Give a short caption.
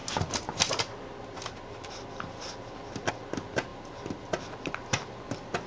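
Beagle puppy's paws and claws tapping and scratching against a mirror in scattered, irregular clicks.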